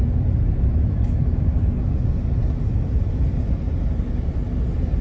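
Steady low rumble of a car's engine and tyres, heard from inside the cabin as the car drives slowly.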